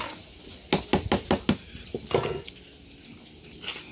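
A quick run of five sharp knocks, then one more a moment later, followed by faint rustling as hands work dry flour in a plastic bowl.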